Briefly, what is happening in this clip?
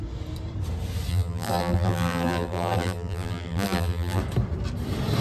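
Knocks, clanks and scrapes of a galvanized sheet-metal blower housing being handled and shifted about, several separate hits spread through, over a steady low hum.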